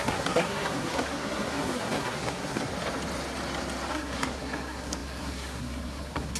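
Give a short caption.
Shantui crawler bulldozer's diesel engine running hard as it tows a heavy tank, a steady low drone.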